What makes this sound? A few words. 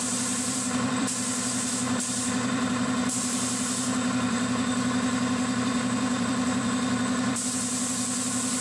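spray gun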